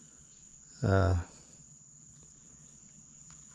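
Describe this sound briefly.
Insects, crickets, singing one steady high-pitched trill.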